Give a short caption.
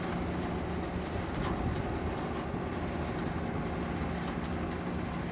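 Engines of a self-propelled grape harvester and a nearby tractor running steadily with a constant hum.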